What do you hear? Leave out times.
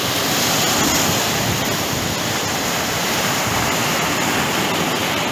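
Sea surf breaking and washing in foam over a rocky shore.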